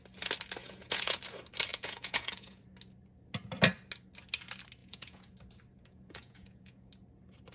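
Foil blind-bag wrapper crinkling and tearing as it is pulled open by hand, in clusters of rustle during the first three seconds, then sparser crinkles. A single sharp knock just before four seconds in is the loudest sound.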